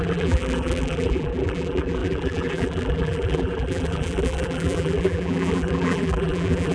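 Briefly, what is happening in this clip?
Snowmobile engine running under way, heard from on board, its pitch wavering up and down with the throttle over a steady rushing noise.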